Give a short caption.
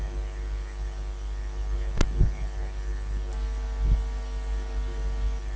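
Steady low electrical mains hum on the recording.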